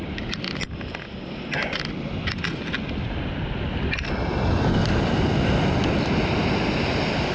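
Metal fishing pliers clicking against a lure as the hook is worked out of a fish's mouth: a few sharp clicks in the first half. Steady surf and wind noise underneath, growing louder about halfway through.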